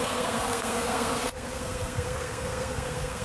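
Many honeybees buzzing in flight, a steady hum; about one and a half seconds in it drops suddenly to a quieter buzz.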